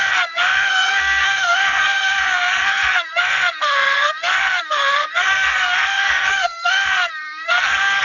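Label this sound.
scream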